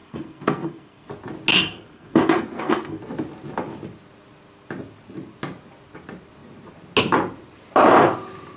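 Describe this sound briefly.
Irregular clicks and knocks from hands working wires and a fuse holder loose inside a cassette deck's chassis.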